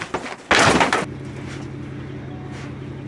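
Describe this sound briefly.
Five loud cracking crashes of a wood-framed cardboard shipping crate being kicked and shoved from inside as its panels strain to give way.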